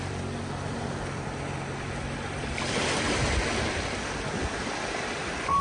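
Sea surf: waves washing in and breaking on the shore, with the wash swelling about three seconds in.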